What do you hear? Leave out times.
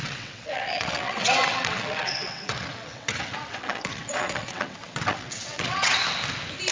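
Basketball game in a gym: a ball bouncing on the hardwood floor and sneakers squeaking in short high chirps, over spectators' voices and shouts echoing in the hall.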